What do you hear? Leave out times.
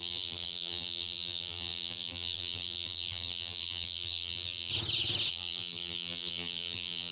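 A crowd of two-day-old chicks and ducklings peeping constantly, many high calls overlapping into one unbroken chorus.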